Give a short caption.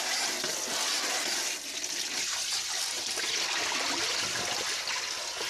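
Kitchen tap running into a stainless steel sink: a steady rush and splash of water.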